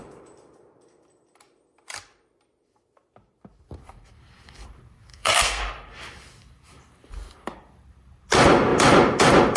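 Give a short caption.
CETME C rifle in 7.62×51 mm firing: a few single shots.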